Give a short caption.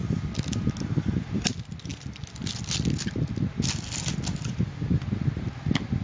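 Clear hard-plastic clamshell packaging being handled and pried off a small product box: a run of crackles, clicks and snaps of the stiff plastic.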